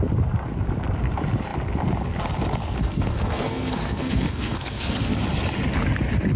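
Wind buffeting the camera microphone: a loud, uneven low rumble that gusts up and down, with a brighter hiss rising for a few seconds in the middle.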